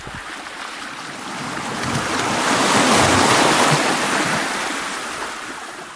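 A single rushing swell of noise that starts about a third of half a second in, builds to a peak around the middle, and fades away.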